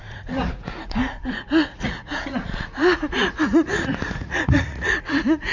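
Short playful voice sounds, not words, rising and falling in pitch and repeated two or three times a second, as an adult plays with a baby: cooing, gasps and giggles.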